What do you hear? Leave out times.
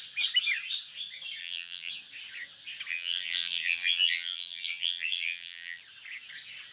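Red-whiskered bulbul of the northern type singing.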